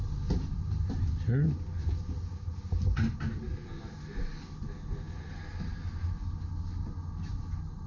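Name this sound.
door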